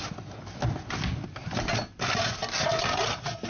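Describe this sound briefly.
Hand groping across the floor under a bed: irregular scraping, rustling and small clinks and knocks of things being touched and pushed about.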